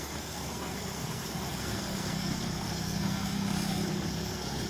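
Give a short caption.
Farm tractor's diesel engine running steadily under load as it hauls a heavily loaded cassava trailer along a dirt track.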